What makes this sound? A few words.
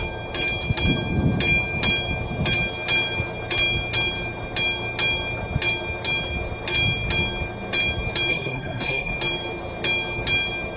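crossing bell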